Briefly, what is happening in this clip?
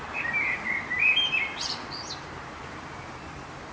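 Small songbirds chirping.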